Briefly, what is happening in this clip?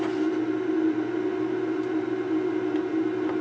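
A steady low hum throughout, with a few faint clicks and taps from pliers and fingers handling a stereo equaliser's circuit board.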